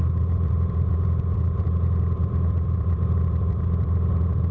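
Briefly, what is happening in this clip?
Socata Rallye 235's six-cylinder 235 hp flat (boxer) piston engine and propeller running steadily, heard from inside the cockpit.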